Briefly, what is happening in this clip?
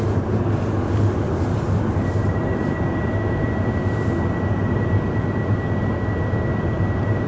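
Steady low rumble inside a Tohoku Shinkansen passenger car.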